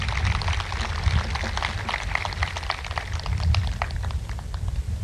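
Outdoor crowd applauding, a dense patter of clapping that thins out and stops about four and a half seconds in, over a low rumble.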